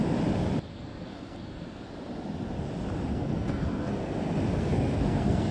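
Ocean surf breaking and washing over a sandstone rock ledge, with wind buffeting the microphone. The sound drops suddenly about half a second in, then builds again as the next wave surges in.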